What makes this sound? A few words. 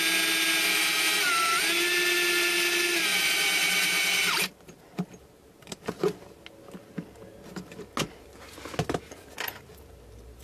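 drill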